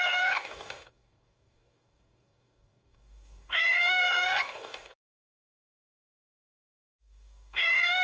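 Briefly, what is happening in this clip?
A cat meowing.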